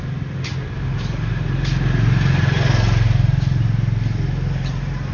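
A motor vehicle passing close by on the street, its engine hum growing louder to a peak about two and a half seconds in, then fading away.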